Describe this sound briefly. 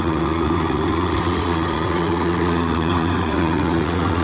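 Kubota M6040SU tractor's four-cylinder diesel engine running steadily under load as it drives a rotary tiller through a flooded, muddy paddy field.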